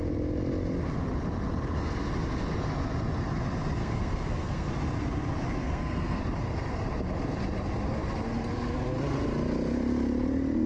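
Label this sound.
dirt bike engine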